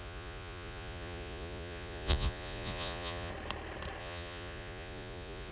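Motorcycle engine and tyres on a gravel road, a steady low drone. About two seconds in there is a sharp click, then a few lighter ticks over the next two seconds, such as loose gravel flicked up against the bike.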